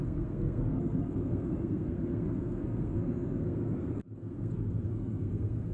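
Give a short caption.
Steady low rumble of a car driving along a road: engine and tyre noise from the moving vehicle.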